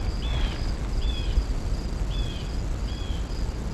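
Outdoor field insects trilling steadily in evenly pulsed high notes, with a short high chirp repeating about once a second.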